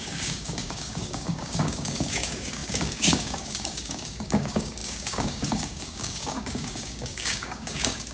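Small dogs' claws clicking and tapping on a hardwood floor as they scamper and play-wrestle, in scattered, irregular taps.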